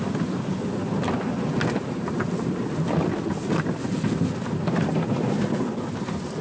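Automatic car wash cloth curtains and foam brushes slapping and rubbing over the windshield, heard from inside the car. There is one sharp knock about a second in, then softer slaps.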